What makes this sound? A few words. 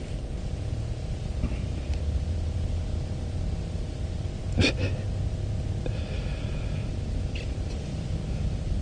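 knock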